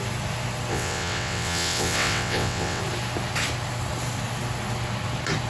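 Minced garlic sizzling softly in butter in a wok, with a wooden spatula scraping and knocking against the pan a few times. The sharpest knock comes near the end.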